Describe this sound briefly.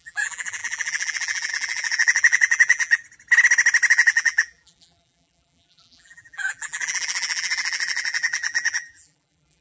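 White-crested laughingthrush calling.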